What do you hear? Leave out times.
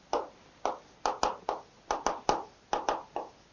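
Marker drawing on a whiteboard.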